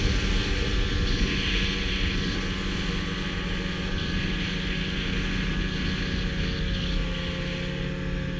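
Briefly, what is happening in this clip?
Arctic Cat snowmobile engine running under the rider as it crosses snow.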